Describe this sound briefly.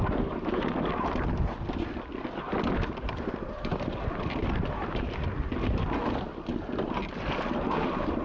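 Wind buffeting the microphone, with frequent knocks and rattles from a Giant electric mountain bike jolting over rocks and ruts.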